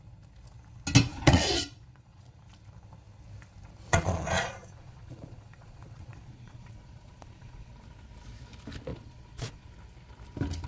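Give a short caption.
A metal ladle clattering and scraping against a stainless steel pot in about eight short bursts, over a low steady background hum.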